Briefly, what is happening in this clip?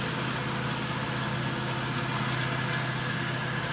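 An EMD SD70ACe diesel locomotive screaming as it works hard up a grade, a steady deep engine drone.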